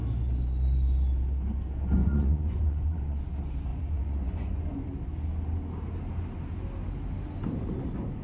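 Heavy diesel cargo trucks driving off a ferry ramp onto steel dock grating. A deep engine rumble swells as one truck pulls past, with clanks as wheels cross the ramp plates and a short air-brake hiss near the end.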